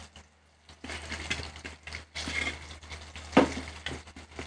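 Light clatter of steel kitchen utensils: a slotted steel spoon knocking against a steel kadai and plate while fried fish bajjis are served, with one sharper clink about three and a half seconds in.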